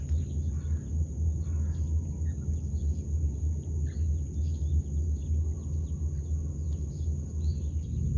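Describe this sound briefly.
Outdoor ambience: a steady low rumble, with scattered short bird chirps and a steady high-pitched whine.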